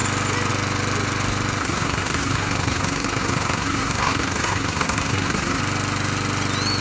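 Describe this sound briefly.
Yard-Man walk-behind lawn mower's small single-cylinder engine running steadily with a fast, even rattling beat, on straight octane booster with octane booster in its oil.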